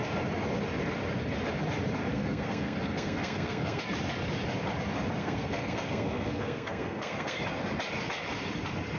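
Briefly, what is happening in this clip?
Passenger coaches of the Tezgam Express running at speed, heard from the side of the moving train: a loud, steady rumble of wheels on rail, with the clickety-clack of wheels passing over rail joints.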